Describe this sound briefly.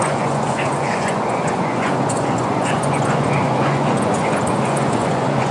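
Two dogs play-fighting on grass.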